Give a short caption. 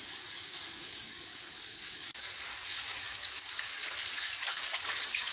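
Kitchen tap running into the sink, with splashing as hands are washed under the stream and small clinks.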